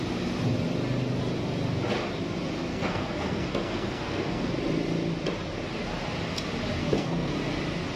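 Steady, loud rushing background noise with a low hum. A few faint clicks and smacks from eating by hand with the fingers are heard over it.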